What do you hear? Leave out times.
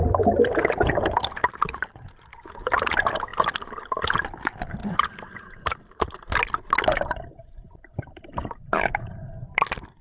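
A diver entering the sea from a boat.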